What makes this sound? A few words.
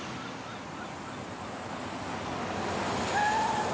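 car traffic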